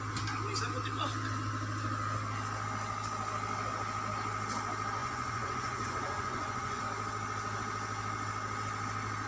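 Mini excavator's engine running steadily at a constant speed, a low hum with a thin steady whine above it.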